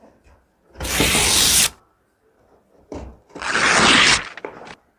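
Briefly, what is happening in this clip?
Packing tape on a cardboard parcel being slit open along the seam.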